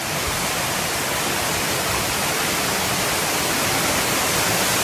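Steady rushing of running water, a loud even hiss that builds up in the first half-second and then holds.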